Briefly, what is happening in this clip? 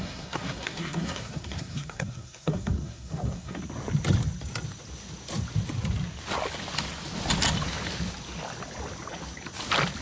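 Sit-on-top fishing kayak being paddled through dense tall grass: paddle strokes and splashes, grass brushing along the hull, and irregular knocks on the hull, over a steady low rumble.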